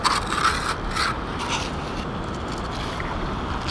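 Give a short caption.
Long-handled sand scoop digging into wet sand and beach stones.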